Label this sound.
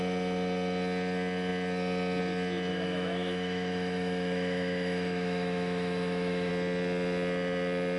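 helicopter engine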